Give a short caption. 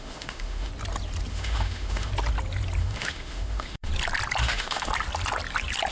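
Hands working skinned snakes in a plastic basin of water: wet sloshing and trickling.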